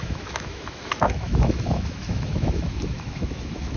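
Wind buffeting the phone's microphone as a rough, uneven low rumble, with a few sharp knocks in about the first second and a half.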